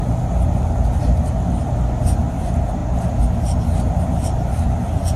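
Crochet hook and wool yarn rustling and scraping softly as a foundation chain is worked, with faint irregular ticks, over a steady low hum.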